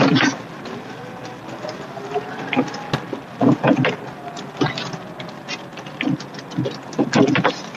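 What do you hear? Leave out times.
Cab noise of a pickup truck plowing snow with a Western WideOut XL plow, heard from inside the cab: irregular knocks and clunks from the truck and plow.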